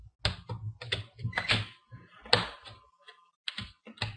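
Plastic screen bezel of an HP dv6-3121nr laptop being pried up by hand, giving an irregular string of sharp clicks and snaps as its clips and adhesive let go. Snapping like this is the normal sign of the bezel releasing.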